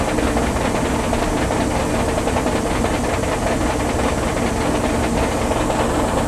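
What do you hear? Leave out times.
A DTF-24H2 two-head direct-to-film printer running a print job: a steady hissing whir from the printer and its powder shaker and dryer unit, with a fast, fine clatter from the moving print-head carriage.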